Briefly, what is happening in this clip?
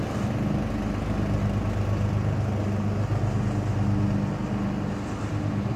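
A Craftsman 12.5 hp riding mower and a 60-inch Swisher pull-behind mower with its own 13.5 hp engine, both running steadily under load while cutting long grass.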